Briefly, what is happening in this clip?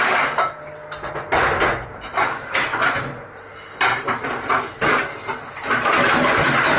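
Water from a kitchen pre-rinse spray tap running in stretches onto plates in a stainless steel sink. Ceramic plates clatter and knock against each other and the steel as they are scrubbed.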